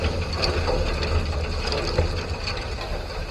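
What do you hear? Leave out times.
Underwater sound at a bottom-trawl otter board being towed at 55 m depth: a steady rushing water-flow noise over a low rumble, with continual crackling and scraping. Sharp clicks and knocks come thickest in the later part.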